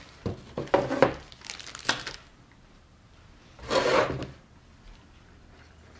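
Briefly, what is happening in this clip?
Clear plastic parts bags from a model kit crinkling and rustling as they are handled, in irregular bursts.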